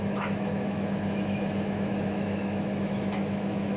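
Steady drone of room ventilation: an even whir with a low hum underneath, and a couple of faint ticks.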